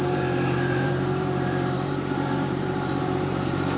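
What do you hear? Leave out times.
MultiOne 7.2K articulated mini loader's engine running at steady revs as the machine drives over rough ground.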